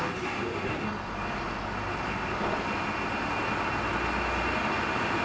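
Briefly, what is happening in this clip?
Interior noise of a DAF MB200 city bus under way: the engine and drivetrain run loudly.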